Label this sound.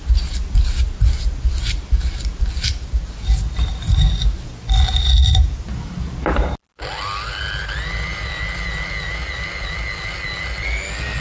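spatula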